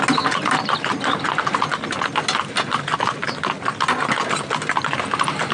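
Hooves of three Shetland ponies walking on a paved lane in harness, a continuous irregular clatter of many overlapping hoofbeats.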